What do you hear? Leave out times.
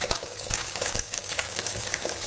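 Sea bass fillets frying skin side down in hot oil: a steady sizzle full of fine crackling spits.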